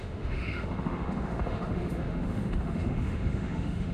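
Steady low drone of an aircraft overhead, building about a second in, over distant voices of people on the lawn.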